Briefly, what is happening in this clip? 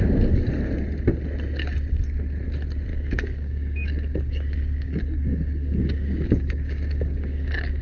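Steady low drone of a running fire engine, under scattered knocks and metal clinks from firefighting tools and gear.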